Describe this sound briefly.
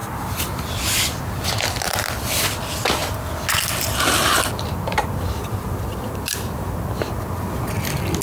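Irregular crunches, clicks and scrapes of something being handled close by, coming in short clusters with quieter gaps between them.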